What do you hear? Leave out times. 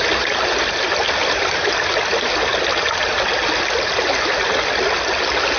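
Shallow river water flowing over a low, just-submerged stone weir and around stacked stones: a steady rushing and babbling with a few sharper splashes.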